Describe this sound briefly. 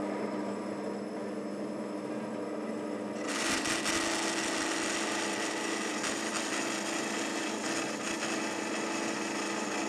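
Marvel metal-cutting band saw running, its blade cutting a 45-degree miter through 1/8-inch steel angle iron.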